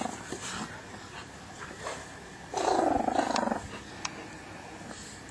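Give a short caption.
Dog growling during a play-fight.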